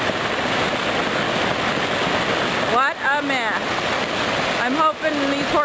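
Flash-flood water rushing fast across a road and through a desert wash in a steady, even rush of running water.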